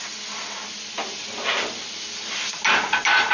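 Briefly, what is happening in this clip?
Oxford CUTmaker 551 plasma cutter's arc cutting through 35 mm thick steel.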